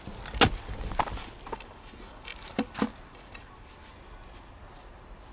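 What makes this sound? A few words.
knock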